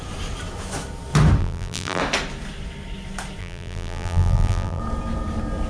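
Two sharp knocks about three-quarters of a second apart, the first the louder, then a duller low thump a few seconds later over a low steady background noise.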